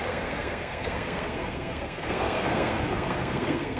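Small sea waves washing up on a sandy beach, a steady surf noise, with wind buffeting the microphone.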